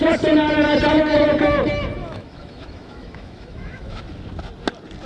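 A voice holding a long, steady-pitched call that dips at the end, about two seconds long, then quieter outdoor background with a single sharp knock about four and a half seconds in.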